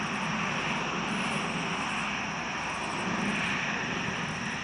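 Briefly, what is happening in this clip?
A large engine running with a loud, steady rumble.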